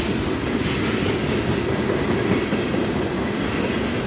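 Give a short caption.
Freight train of tank cars rolling past: a steady rumble of steel wheels on the rails.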